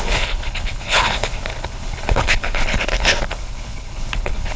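Low, steady rumble of an ATV engine running slowly, under scattered scratching, scraping and clicking noises, with a sharp knock about two and a half seconds in.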